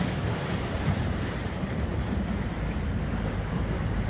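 Wind buffeting the microphone and water rushing and splashing along the hull of a moving boat, over a steady low engine rumble.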